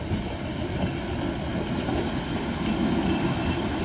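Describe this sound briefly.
Narrow-gauge diesel railcar running past and pulling away over curved track and points: engine running, wheels clicking over the joints, and a thin high wheel squeal.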